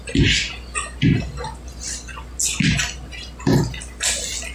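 Fingers kneading rice into fish curry on a plate: several short, soft wet squelches about a second apart.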